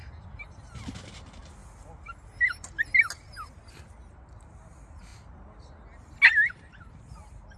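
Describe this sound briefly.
A dog giving short, high-pitched yips and barks.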